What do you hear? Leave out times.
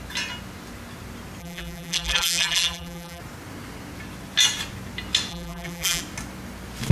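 Irregular clicks, taps and light clatter of a metal axle shaft and plastic gears being fitted into a painted steel Tonka toy-truck chassis.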